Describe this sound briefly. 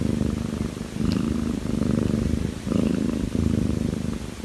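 Nine-month-old Ragdoll cat purring steadily close up, a low rumble that swells and fades in slow waves.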